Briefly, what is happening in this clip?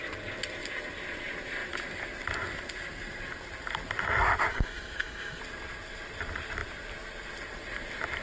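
Underwater ambience heard through an action camera's waterproof housing.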